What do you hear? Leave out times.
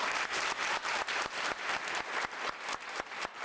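Audience applauding, breaking out suddenly and holding steady.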